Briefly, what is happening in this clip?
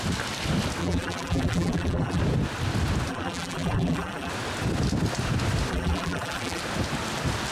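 Heavy tropical-storm rain pouring down in a steady hiss, with strong wind gusts rumbling on the microphone again and again.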